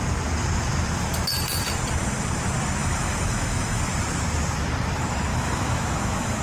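Steady low background rumble, with a brief burst of metallic clinking about a second in.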